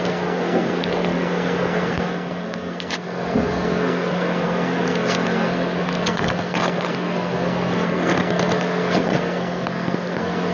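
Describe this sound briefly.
Vintage metal ceiling exhaust fan running steadily: a constant low motor hum under an even airy rush, with scattered irregular clicks and crackles.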